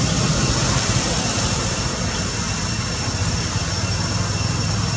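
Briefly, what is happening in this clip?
Steady low outdoor background rumble with a faint, steady high-pitched whine running over it.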